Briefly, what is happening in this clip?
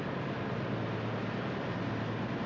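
Sea water and wind rushing steadily over a ship's deck in rough sea, with a steady low hum underneath.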